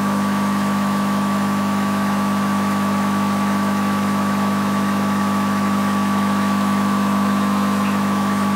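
Steady, unchanging electrical hum with a fainter high tone above it, typical of an aquarium filter pump running.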